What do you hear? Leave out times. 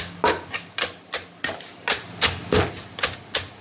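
Wooden pestle pounding shredded green mango in a wooden mortar, with a metal spoon turning the salad between strokes.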